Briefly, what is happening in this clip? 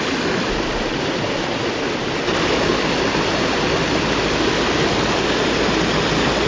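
River water rushing over rocks in shallow rapids.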